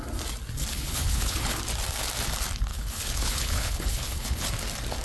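Bubble wrap and plastic-backed packing padding crinkling and rustling as hands unwrap them.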